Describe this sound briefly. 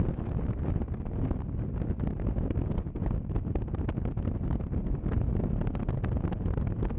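Wind rushing and buffeting over a camera microphone on a Triumph Tiger 800 XCx motorcycle moving at road speed: a loud, steady, dense rumble.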